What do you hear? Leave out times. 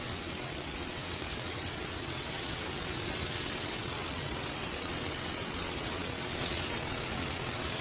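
Gravity-feed paint spray gun hissing steadily as it sprays clear coat.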